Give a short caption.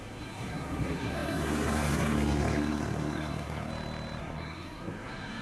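A motor vehicle passes close by.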